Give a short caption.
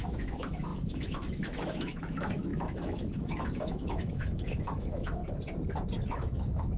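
Wind rumbling on the microphone, with water lapping and slapping against the aluminium hull of a small boat in many irregular taps and splashes.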